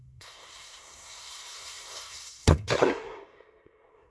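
Dum Bum firecracker going off: the lit fuse hisses for about two seconds, then there is a single sharp bang, with a short burst of echo after it.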